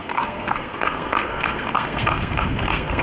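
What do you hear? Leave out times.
Hooves of a New Forest pony drawing a four-wheeled carriage on a tarmac road.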